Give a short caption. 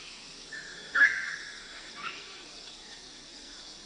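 Moluccan (salmon-crested) cockatoos calling: a string of short squawks.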